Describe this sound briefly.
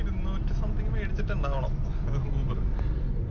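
A man talking inside a car cabin over a loud, steady low rumble of road and engine noise from the moving car.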